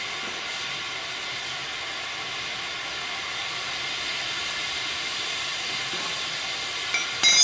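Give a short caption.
Oxy-fuel gas torch flame hissing steadily while heating a steel threaded rod.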